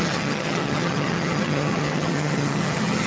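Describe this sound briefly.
Steady road traffic noise from cars on a city street.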